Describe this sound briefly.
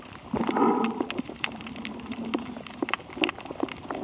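A diver's breathing heard underwater.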